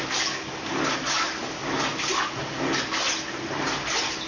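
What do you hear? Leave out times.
Water sloshing and splashing in a top-loading washing machine drum as it agitates a load of leafy greens and scallions, over a steady motor hum.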